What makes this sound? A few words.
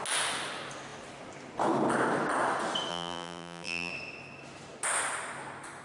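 table tennis ball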